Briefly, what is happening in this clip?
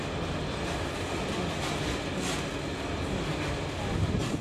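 A freight train's open box wagons rolling past, wheels clattering over the rail joints over a steady rumble.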